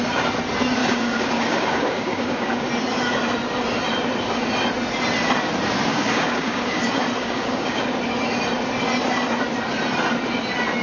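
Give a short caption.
Double-stack intermodal freight cars rolling steadily past on steel wheels, a continuous rumbling rush of wheels on rail. Thin high-pitched wheel squeals drift slightly in pitch over the top.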